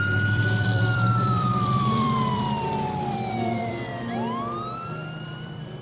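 Ambulance siren wailing in slow sweeps: a quick rise, a long fall in pitch, then another rise about four seconds in. An engine rumble runs low beneath it, and both fade as the ambulance drives away.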